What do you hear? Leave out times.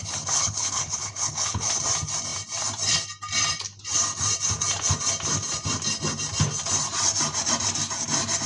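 Rapid back-and-forth scrubbing of a greasy frying pan, a continuous rasping rub with two brief pauses. The softened grease is coming off easily.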